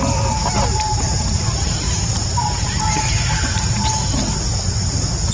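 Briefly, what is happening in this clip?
Steady high buzzing of insects, with faint drawn-out animal calls now and then. A single sharp click.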